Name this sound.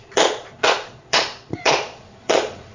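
hand clapping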